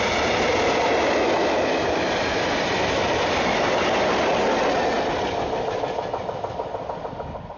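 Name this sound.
freight train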